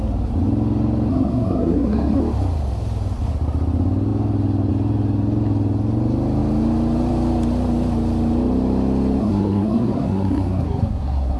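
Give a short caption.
ATV engine running and revving up and down again and again as the quad crawls over rough ground.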